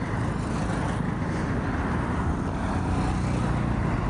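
Loud, steady noise of motor traffic, cars and trucks, passing close by on a busy road.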